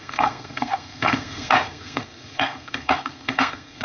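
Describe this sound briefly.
A spatula stirring and scraping boiled potato pieces around a hot non-stick kadai.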